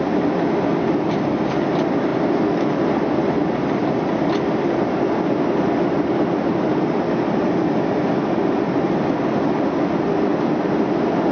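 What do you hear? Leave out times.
Airbus A340-300 cabin noise heard from a window seat over the wing during descent: a steady rush of airflow over the fuselage mixed with the low hum of the CFM56 engines, unchanging throughout.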